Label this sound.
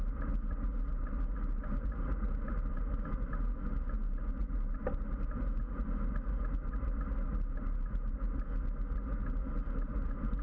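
wind noise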